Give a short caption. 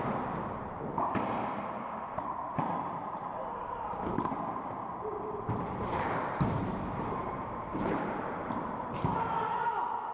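Racquetball rally.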